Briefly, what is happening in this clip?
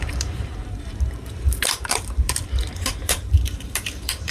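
Scattered light clicks, taps and rustles of hands handling small scrapbooking supplies, starting with a roll of washi tape.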